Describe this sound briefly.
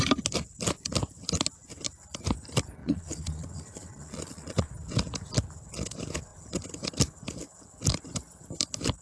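Bicycle and camera mount rattling and knocking as the bike rides over rough ground: a fast, irregular clatter with low wind rumble on the microphone.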